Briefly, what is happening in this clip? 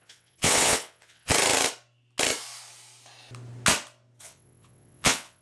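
CO2-powered MAC-11 airsoft gun firing BBs.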